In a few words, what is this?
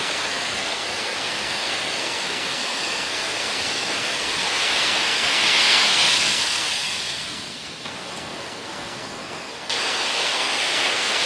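ocean waves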